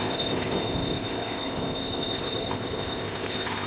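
Steady rushing wind and sea noise on an offshore boat, with a constant thin high-pitched whine over it.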